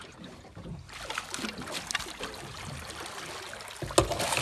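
Water splashing as a hooked fish thrashes at the surface and is scooped into a landing net, loudest near the end.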